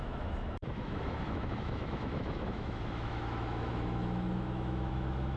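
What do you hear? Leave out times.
Kenworth K200 cabover truck's Cummins diesel engine pulling at road speed, heard from outside the cab with steady road and wind noise.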